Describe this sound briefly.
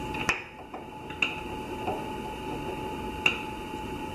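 Metal change gears of a Sieg SC4 lathe's gear train clicking and clinking as they are handled and fitted by hand: about eight sharp clicks.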